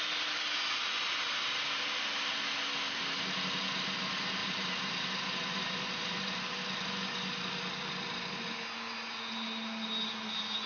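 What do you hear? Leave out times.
Motor-driven rotor of a 3D-printed gyroscope whirring, its hum slowly falling in pitch and fading as the rotor winds down.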